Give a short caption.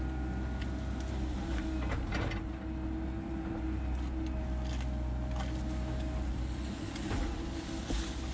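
Hydraulic excavator's diesel engine running steadily under load, heard from inside the cab.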